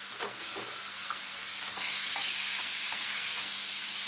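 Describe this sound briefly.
Raw chicken pieces sizzling as they fry with onions in a pan, stirred and scraped with a spatula.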